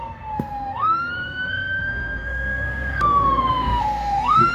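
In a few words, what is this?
fire engine siren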